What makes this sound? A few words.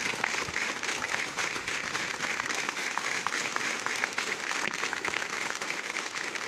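crowd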